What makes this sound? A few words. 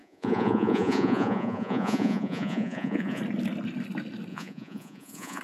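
water pouring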